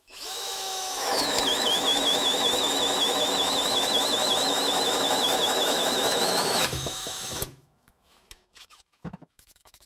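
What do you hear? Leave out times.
Cordless drill boring a 2-9/16-inch self-feed wood bit through a pine 2x6.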